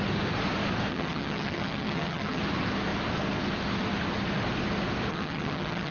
Heinerscheid, Luxemburg - Kalborn, Kalborn Mill, laboratory
An der historischen Kalborner Mühle, heute Forschungs- und Zuchtstation für Flussperlmuscheln, im Wasserbeckenlabor. Das Geräusch des Our Wassers in verschiedenen Wasserbecken, sowie Pumpen und Generatoren in einem Kellerlabor, das hier zur Aufzucht und Untersuchung der Muscheln installiert wurde.
At the historical mill of Kalborn that is nowadays a research and breeding station for fresh water pearl mussels. The sound of the Our water in different water basins and water pumps in a cellar laboratory that has been setup here to breed and research the mussels.
Luxembourg, 6 August 2012